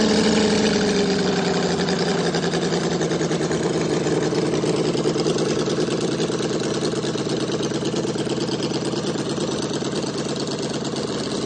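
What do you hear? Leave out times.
Hand-built 1/3-scale Ford 289 HiPo model V8 (8.5 cubic inches, running on pump gasoline) running on a test stand.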